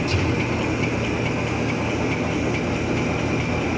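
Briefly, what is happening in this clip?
Napkin paper folding machine running: a steady, dense mechanical clatter from its folding and cutting rollers, with a steady high whine.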